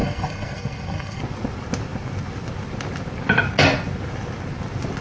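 Frying pan and spatula knocking on the gas stove: a faint click about one and a half seconds in, then two light clicks and a sharp clatter about three and a half seconds in.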